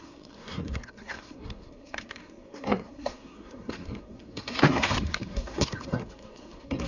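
Irregular knocks, scrapes and rustling from someone moving over rubble with a handheld camera, with a louder rush of noise about four and a half seconds in.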